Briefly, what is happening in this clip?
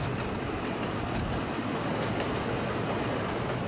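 A small-gauge park train running along its track, heard from aboard: a steady rumble with irregular clicks from the wheels on the rails.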